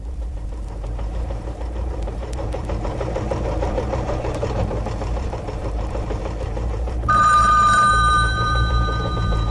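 A telephone bell rings twice, about two and a half seconds apart, the first ring about seven and a half seconds in and the second near the end, each leaving a fading ring of several steady tones. Under it runs a steady hiss and low hum.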